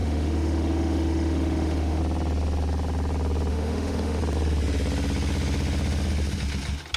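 Motorcycle engine fitted with an aftermarket racing exhaust idling steadily, then shut off about six and a half seconds in, leaving only a faint steady tone.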